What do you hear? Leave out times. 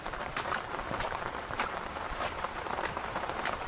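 Steady rain: an even hiss with frequent sharp, irregular drop hits.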